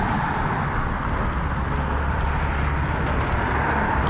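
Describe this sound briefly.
Steady traffic noise from the highway bridge alongside.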